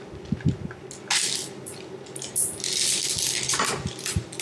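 Handling noises from a plastic airsoft gun and its magazine: scattered sharp clicks and knocks, with a busier run of rustling and clicking in the middle.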